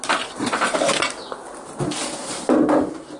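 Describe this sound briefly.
Knocks, scrapes and light clatter of a plate and fork being picked up off a wooden table as someone gets up from a wooden chair.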